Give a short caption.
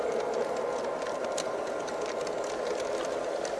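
G scale model train cars rolling past on garden railroad track.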